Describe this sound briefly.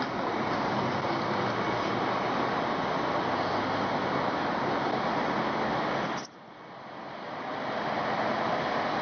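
Steady diesel train noise under a station roof, a rumble with hiss.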